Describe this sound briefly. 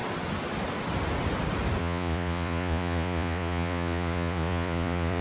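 Ocean surf breaking and rushing onto a sandy beach in a steady wash of noise.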